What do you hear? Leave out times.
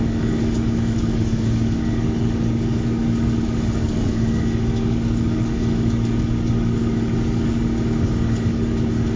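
Combine harvester running steadily under load while harvesting: a constant, loud drone of engine and threshing machinery with a deep steady hum.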